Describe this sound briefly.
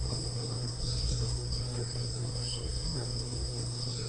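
Steady chorus of crickets trilling high and pulsing.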